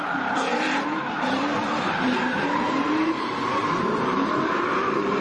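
Drift cars' engines revving up and down, with tyres squealing and skidding as the cars slide sideways.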